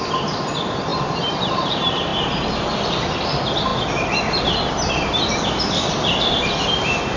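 Songbirds chirping and trilling, many short high notes, over a steady background of outdoor noise.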